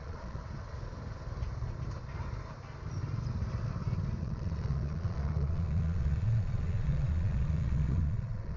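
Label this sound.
motorcycle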